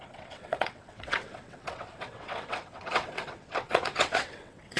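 Plastic clamshell housing of a Panasonic 28.8 V SDS cordless drill being pulled apart by hand: a run of irregular plastic clicks and knocks, thickest in the second half.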